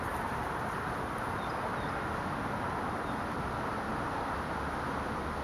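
Steady outdoor background hiss with no distinct event, a few faint high chirps over it.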